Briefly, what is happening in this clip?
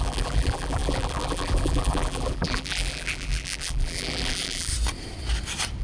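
Back of a steel chisel rubbed back and forth flat on a DMT DuoSharp diamond whetstone, a steady gritty scraping with an occasional sharp click. The back is being flattened until it is shiny all over, working off a last trace of burr on the front edge.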